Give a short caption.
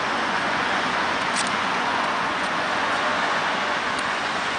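Steady outdoor background roar, an even noise with no distinct events and no clear engine note.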